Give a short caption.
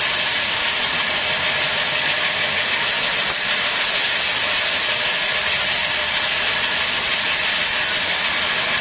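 Large vertical sawmill band saw running steadily while its blade cuts lengthwise through a timber log.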